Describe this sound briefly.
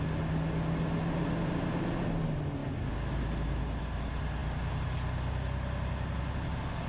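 Semi-truck's diesel engine droning steadily inside the cab, with road and tyre noise.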